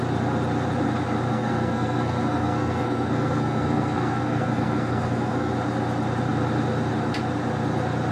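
Metal lathe running at a steady hum while a countersink in the tailstock drill chuck cuts a chamfer into the hole of the spinning steel part.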